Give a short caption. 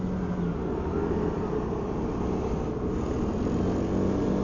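Hero scooter's engine running steadily at low road speed, heard from the rider's seat with road and wind noise.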